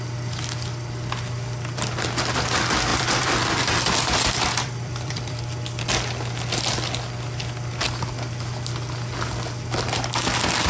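Plastic zipper bag crinkling in two stretches of rapid crackles as leftover salad greens are packed into it, over a steady low hum.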